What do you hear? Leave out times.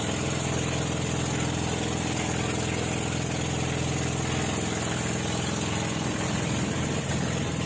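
An engine running steadily at an even speed, with a constant high hiss over it.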